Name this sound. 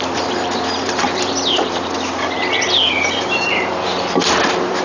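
bird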